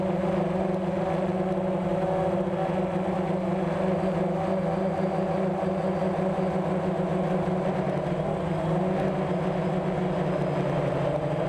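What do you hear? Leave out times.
DJI Phantom quadcopter's motors and propellers running steadily in flight, heard from its onboard camera.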